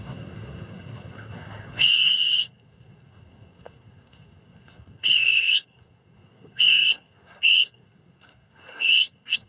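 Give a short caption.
A person whistling to call a dog.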